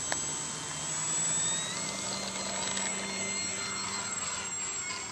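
Scratchbuilt RC airplane's motor and propeller running during takeoff and climb-out: a high whine that rises in pitch about one to two seconds in, then holds steady as the plane climbs away and slowly grows fainter.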